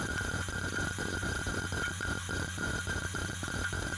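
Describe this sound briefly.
IBM Travelstar 25GS DARA-225000, a five-platter 2.5-inch laptop hard drive, running a read/write benchmark. Its platters spin at 5411 rpm with a steady hum and a high whine.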